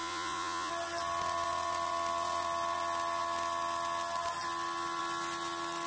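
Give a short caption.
CNC vertical milling machine cutting aluminium with an end mill under coolant spray: a steady whine of several tones over a hiss.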